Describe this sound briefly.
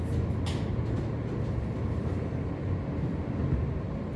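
New York City Subway train running on the L line, heard from inside the car: a steady low hum of the train under way.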